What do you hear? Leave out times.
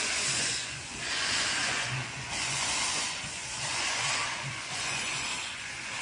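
ČSD class 477.0 steam locomotive 477.013 hissing loudly as it blows steam from its cylinder drain cocks.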